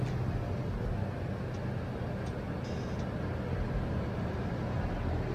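Toyota Sequoia's V8 engine idling steadily.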